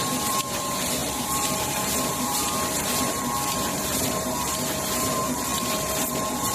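Automatic UV screen printing machine for plastic tubes running, giving a steady mechanical whir with a constant high-pitched hum over it.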